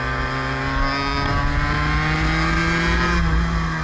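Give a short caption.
Small two-stroke single of a Yamaha DT50 motorcycle under way.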